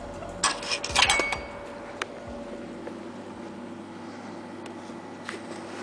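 Coffee vending machine humming steadily, with a cluster of clicks and knocks about half a second in as the paper cup in its dispensing bay is handled, and a few single ticks after.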